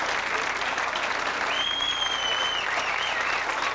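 A banquet audience applauding steadily in a large room, with a high, steady whistle for about a second near the middle.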